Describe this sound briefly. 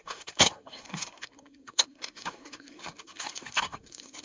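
Metal clicking, rattling and scraping as hand tools, a tensioned ratchet strap and a pry bar work on a CV axle joint seized by rust in the transmission. The clicks are irregular.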